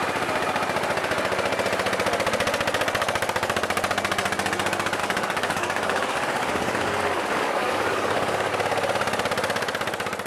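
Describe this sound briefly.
Small vintage tractor engine running hard under load, its exhaust a loud rapid even popping.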